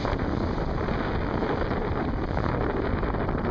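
Strong wind buffeting the microphone, a steady low rumbling noise, over the wash of surf breaking on the beach.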